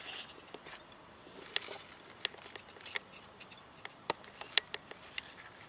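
Scattered light clicks and ticks, about a dozen at irregular intervals, the sharpest one nearly five seconds in, over a faint steady background.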